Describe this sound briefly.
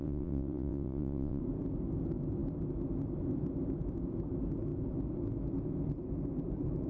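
Jet airliner cabin noise in flight: the steady low drone of the engines and air rushing past the fuselage, heard from a window seat.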